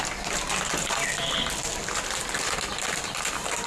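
Light rustling and crinkling of the paper packing on a new bicycle frame, with scattered small clicks as the parts are handled during assembly.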